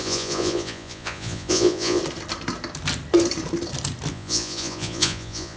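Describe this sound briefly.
Cauliflower florets dropped by hand into a pan of hot water.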